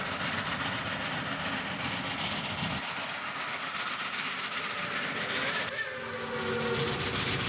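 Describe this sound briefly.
Shay geared steam locomotive No. 11 working hard with a freight train, its exhaust and running gear growing louder as it approaches.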